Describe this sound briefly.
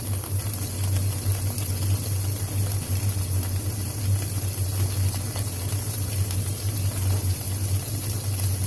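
Kenmore 80 Series direct-drive top-loading washing machine in its wash fill: water running steadily into the tub over a load of towels, with a steady low hum beneath.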